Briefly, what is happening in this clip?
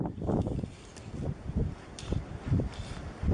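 Gusty wind buffeting the microphone in uneven rumbling puffs.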